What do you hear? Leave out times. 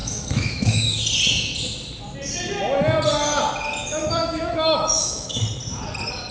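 A basketball bouncing on a hardwood gym floor during live play, with repeated sharp thuds, over players' shouts and calls in a large indoor sports hall.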